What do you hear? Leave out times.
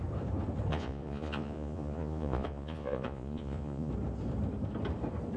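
Narrow-gauge rail vehicle riding along the track: a steady rumble of wheels on rail, with irregular sharp clicks as the wheels pass over rail joints.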